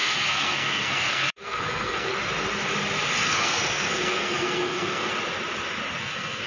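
Steady rushing noise of a locomotive-hauled passenger train going by at speed, slowly fading, broken once by a momentary dropout about a second in.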